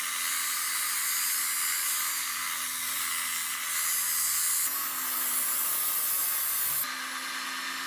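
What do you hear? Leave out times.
Small electric motor of a homemade disc sander running steadily with a hum, while steel is ground against the spinning sanding disc.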